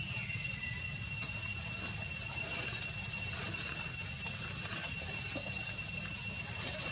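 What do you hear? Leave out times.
Steady outdoor ambience.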